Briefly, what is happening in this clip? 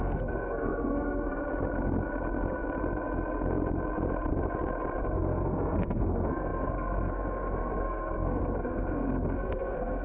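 Ride noise from a moving bicycle: a steady rumble of wind and road on the microphone.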